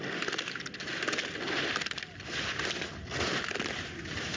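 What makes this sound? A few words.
skis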